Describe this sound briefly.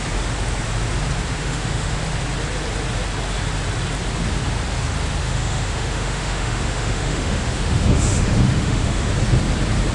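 Rain falling steadily.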